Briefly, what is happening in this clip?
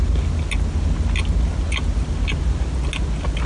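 A person chewing a mouthful of granola bar.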